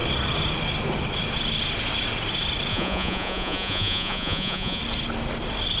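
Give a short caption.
Crickets chirping in a steady chorus, with rapid trills coming and going over it.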